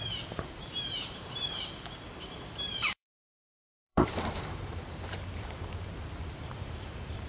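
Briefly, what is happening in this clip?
A steady high-pitched chorus of crickets. It is broken by a few short knocks and rustles.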